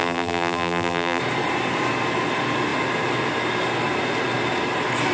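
Steady mechanical hum and hiss of machine-shop background noise, with faint steady tones underneath.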